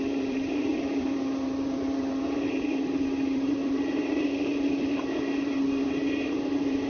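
Electric motor and propeller of a HobbyZone Glasair RC plane, heard from on board in flight, running at a steady throttle as one unchanging hum over a soft hiss of rushing air.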